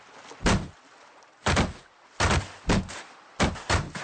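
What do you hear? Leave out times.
Soft wash of sea waves.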